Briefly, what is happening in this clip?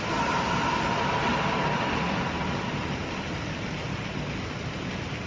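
Man-made geyser erupting.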